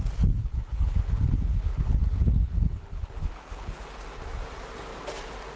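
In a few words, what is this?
background noise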